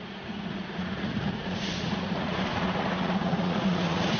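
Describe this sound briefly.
Passenger train hauled by the class 01.5 steam locomotive 01 519 passing close by: the sound builds as it approaches, the coaches' wheels run past on the rails, and it fades as the train recedes.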